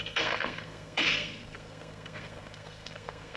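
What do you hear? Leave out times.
Dice clattering: shaken and tossed onto a table, a string of sharp clicks and clacks.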